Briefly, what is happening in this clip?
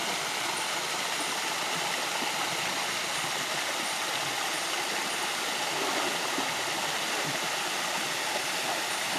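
River water rushing steadily, a loud unbroken noise with no change in level.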